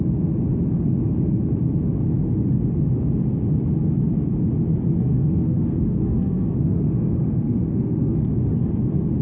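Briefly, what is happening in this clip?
Steady, low cabin roar of a Boeing 737-200's Pratt & Whitney JT8D turbofan engines and rushing air, heard inside the cabin over the wing during the climb after takeoff.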